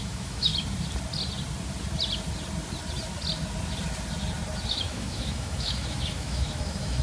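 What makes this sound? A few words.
bird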